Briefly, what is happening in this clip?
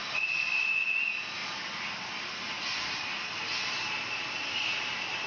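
Model trains running on a layout: a steady whirring hiss of small motors and wheels on track.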